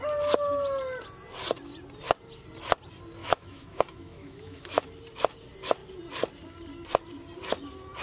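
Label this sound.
knife chopping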